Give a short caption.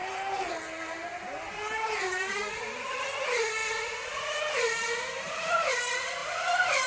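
High-revving 2.5 cc two-stroke glow engine of a tethered speed model car running flat out on its circular track.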